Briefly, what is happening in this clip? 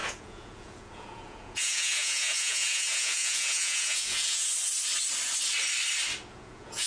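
Compressed air from a blowgun hissing through a Briggs & Stratton black plastic carburetor to blow it dry after carb cleaner.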